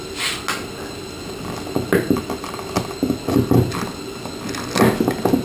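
Hands handling small mounting hardware against a fiberglass boat console: a brief rustle, then scattered light clicks and knocks, the loudest about five seconds in.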